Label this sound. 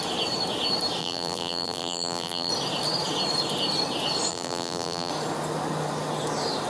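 songbird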